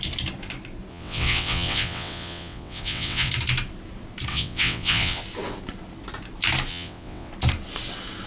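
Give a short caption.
Typing on a computer keyboard.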